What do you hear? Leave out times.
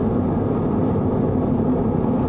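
Steady road and engine noise inside a car cabin at highway speed: an even, low rumble with a constant hum.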